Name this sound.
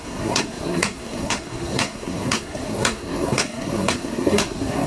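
hammer on anvil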